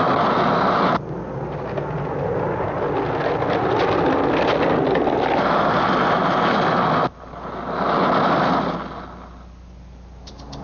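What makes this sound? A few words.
skateboard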